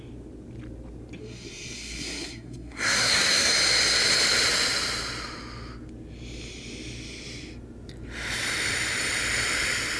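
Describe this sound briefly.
A woman's slow, deep breaths, each long and airy.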